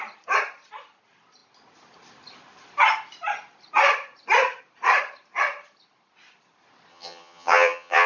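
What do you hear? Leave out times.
An aspin (Philippine mixed-breed dog) barking in three bouts.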